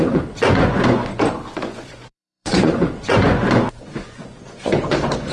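Through-wall heat pump unit being slid into its wall sleeve: a run of knocks and scrapes in three bursts, with short pauses between.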